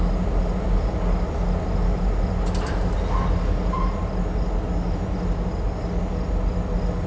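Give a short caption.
Diesel freight locomotive and train running past and pulling away, a steady low rumble that slowly fades.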